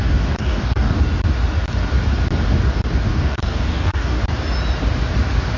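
Steady, low outdoor rumble of wind buffeting the microphone over distant traffic noise.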